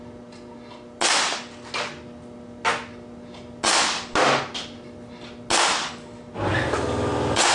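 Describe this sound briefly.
Air cannon shots striking an LCD monitor.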